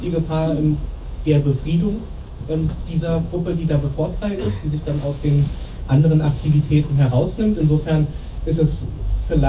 Dr. Andrej Holm. In welcher Stadt wollen wir leben? 17.11.2009. - Gängeviertel Diskussionsreihe. Teil 2
Mit der Besetzung des Gängeviertels entstand über Nacht eine selbstorganisierte „Traumstadt“ - mitten in Hamburg. Diese steht der Stadt des Ausschlusses und der Verdrängung, der Stadt des Höchstbieterverfahrens und der Stadt der Tiefgaragen, der Stadt des Marketings und der Stadt der Eventkultur entgegen. Das wirft die Frage auf, wie denn die Stadt eigentlich aussieht, in der wir alle leben wollen.
Darüber möchte die Initative „Komm in die Gänge“ eine lebhafte Diskussion in der Hamburger Stadtbevölkerung anregen, denn u.a. mit der Besetzung des Gängeviertels wurde die Frage zwar endlich auf die stadtpolitische Tagesordnung gesetzt, aber entsprechend unserer Forderung nach „Recht auf Stadt“ für alle, soll die Diskussion darüber vor allem von den StadtbewohnerInnen selber getragen werden.
Hamburg, Germany